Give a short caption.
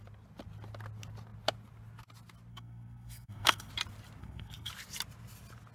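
Plastic cassette tape cases being handled, with scattered clicks and scrapes, and folded paper cassette inserts rustling as they are opened out.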